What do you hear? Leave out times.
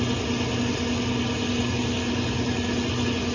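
Caterpillar 3512 V12 diesel generator set running steadily at near its full 700 kW rated load on a load bank.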